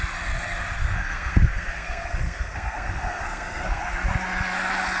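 3D-printed RC jet boat with a 30 mm waterjet running at about quarter throttle: a steady hum with a hiss of water spray. Wind buffets the microphone throughout, with the loudest bump about one and a half seconds in.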